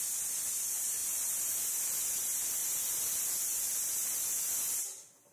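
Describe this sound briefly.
Pressure cooker whistle blowing.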